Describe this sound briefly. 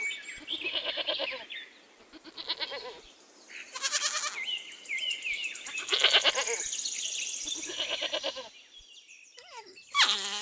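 Goats bleating.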